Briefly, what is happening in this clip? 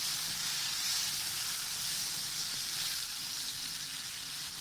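Chopped tomatoes and sautéed onions frying in hot oil in a pan, a steady sizzle.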